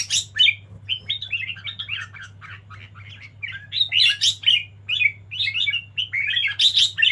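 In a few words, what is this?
bulbul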